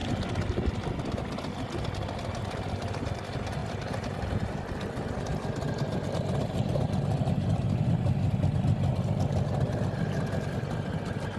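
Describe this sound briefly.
Mercury 25 hp outboard motor running steadily with its lower unit in a tub of water, churning and splashing the water.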